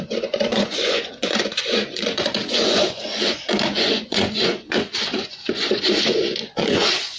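Scissors cutting through a sheet of stiff pattern paper: an irregular run of short snips and crunches as the blades work along the marked line.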